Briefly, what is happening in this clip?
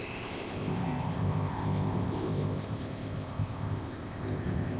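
Road traffic passing close by.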